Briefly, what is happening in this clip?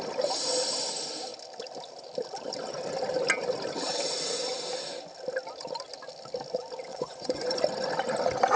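Scuba diver breathing through a regulator underwater.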